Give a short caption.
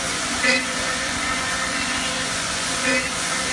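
Woodmaster four-head CNC oval mortiser running, its router spindles giving a steady whine over a rush of noise.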